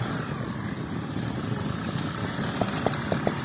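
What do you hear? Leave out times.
Trials motorcycle engine running under throttle as it climbs a section.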